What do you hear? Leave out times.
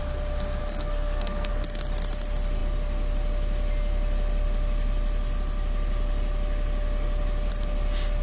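Inside a NefAZ bus under way.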